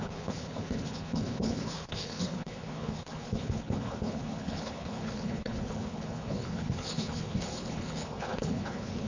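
Marker pen writing on a whiteboard: faint squeaks of the felt tip with small taps as strokes begin and end, in short spells with pauses between.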